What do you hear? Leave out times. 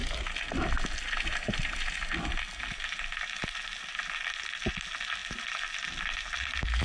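Underwater crackling: a dense, steady fizz of tiny clicks, typical of snapping shrimp on a rocky reef, picked up through the camera's underwater housing.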